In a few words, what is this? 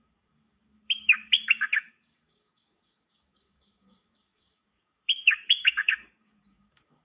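bulbul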